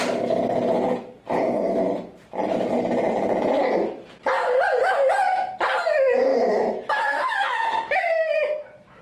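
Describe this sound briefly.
Small white dog in a cone muzzle crying out over and over.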